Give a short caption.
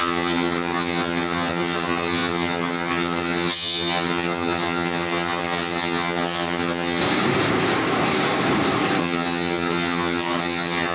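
Straw briquetting press running steadily.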